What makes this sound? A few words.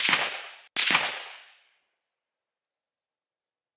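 gunshot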